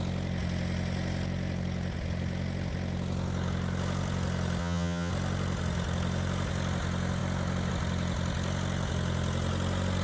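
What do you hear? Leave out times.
Vintage Allis-Chalmers tractor's four-cylinder engine idling steadily.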